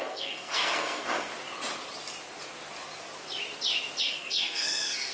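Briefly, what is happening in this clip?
Birds calling.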